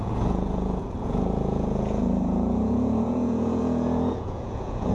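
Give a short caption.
Chinese utility ATV's engine running as it is ridden. It revs up under throttle several times, the pitch climbing with each burst, and drops back between them.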